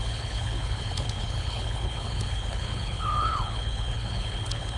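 Outdoor ambience: a steady low rumble under a continuous high insect drone. A bird gives one short whistled call that falls away at its end, about three seconds in.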